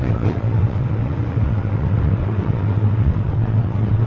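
Fendt 1050 Vario's six-cylinder diesel running hard at a steady pitch as the tractor pulls the sledge.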